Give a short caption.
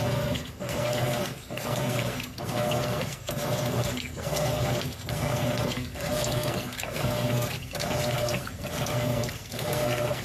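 Top-load washing machine agitating a load of towels in water.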